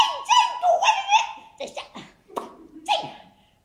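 A woman's high voice making a run of short, wordless cries that each fall in pitch, several a second at first, then sparser and tailing off near the end.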